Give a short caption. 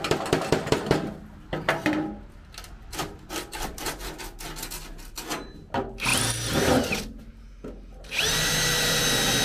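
Workshop tool noise: a string of short clicks and knocks.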